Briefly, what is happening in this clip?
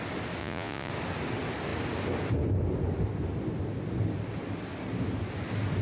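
Heavy rain pouring steadily in a thunderstorm.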